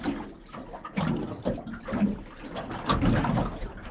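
Water slapping and sloshing against the hull of a small boat at sea, coming in uneven surges.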